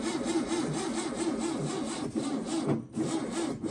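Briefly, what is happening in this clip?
Freshly rebuilt air-cooled VW Type 3 flat-four being cranked on its starter with starter spray in the carburettor, turning over rhythmically and not yet firing properly.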